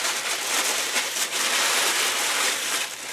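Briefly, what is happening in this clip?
Red tissue paper being torn open and crumpled by hand in a continuous crackling rustle.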